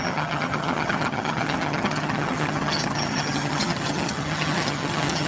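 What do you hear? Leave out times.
Hyundai Robex 210LC-9 excavator's Cummins 6.7-litre turbo diesel running steadily while the machine travels and turns, its steel track pads and undercarriage clanking and rattling.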